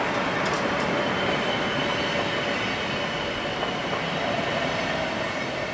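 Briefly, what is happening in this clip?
DB class 103 electric locomotive hauling an InterCity train past on curved track.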